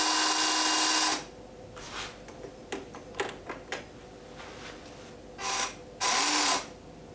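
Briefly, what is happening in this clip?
Amewi 22501 1:14 full-metal RC excavator's electric actuator motors whining in repeated stop-start bursts as the boom, stick and grapple move, with a few light clicks between the bursts.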